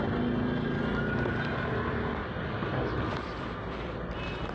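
Steady low motor rumble in the background, with a few light clicks and crinkles from plastic-wrapped cone ice creams handled in a cardboard carton.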